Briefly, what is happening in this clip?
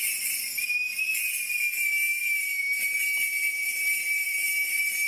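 Kagura suzu shrine bells shaken continuously, a steady dense jingling.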